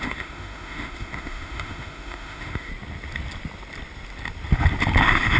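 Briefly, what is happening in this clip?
Skis sliding and scraping over packed snow, with small scattered clicks.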